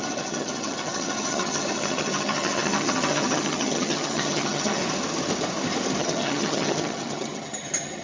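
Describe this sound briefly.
Gauge 1 model train with coaches running along the track, a steady rolling noise of wheels on rail.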